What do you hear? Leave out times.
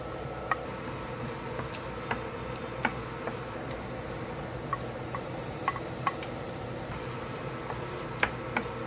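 Chopped garlic, onion and carrot sizzling in oil in an electric griddle pan, over a steady hum.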